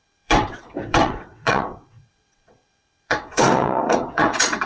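Gas grill control knobs being pushed onto their valve stems on the sheet-metal control panel: sharp knocks and clicks, three in the first two seconds, then a quicker run of four or five about a second later.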